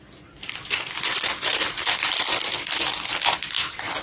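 Clear plastic bag of Panini stickers being handled and the stickers inside leafed through. It starts about half a second in as a run of irregular crinkles and small clicks.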